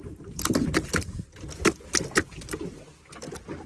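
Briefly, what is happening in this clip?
Ambience of a small fishing boat on the water: an uneven low rumble of water against the hull that swells and fades. Many short knocks and clicks are scattered through it, from handling on the fibreglass deck as a hooked fish is unhooked with pliers.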